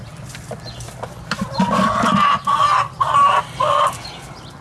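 Backyard chickens calling loudly, a string of several raised calls starting about one and a half seconds in, with a dull knock among them.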